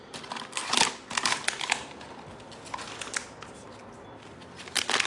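Blind-box packaging being handled and opened: scattered rustles and clicks, turning into continuous crinkling of plastic wrapping near the end.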